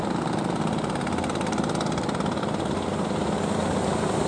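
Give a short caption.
Fishing boat inboard engines running with a steady drone, over a constant wash of waves.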